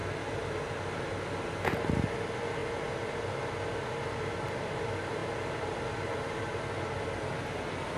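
Steady drone of a Long Island Rail Road M7 railcar heard from inside its small restroom: a continuous rush of running and ventilation noise with a steady hum. A short knock and a low thud come about two seconds in.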